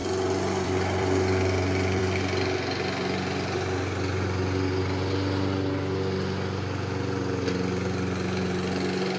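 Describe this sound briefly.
Craftsman walk-behind gas lawn mower engine running steadily while cutting grass.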